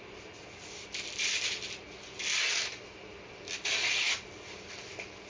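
Hook-and-loop strap of an ankle weight being ripped open as the weight is taken off: three rasping tears over about three seconds, the middle one loudest.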